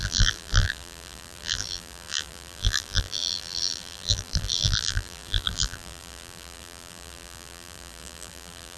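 Computer keyboard keys clicking in quick irregular runs as a name is typed, stopping about five and a half seconds in.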